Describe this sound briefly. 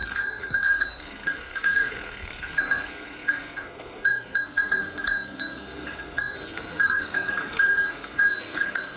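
A bicycle bell ringing over and over in quick, uneven strikes, left sounding to warn other riders of an off-leash dog.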